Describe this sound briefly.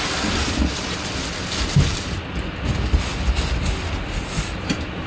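Cardboard box being handled and opened: flaps scraping and sliding against each other, with a few dull thumps.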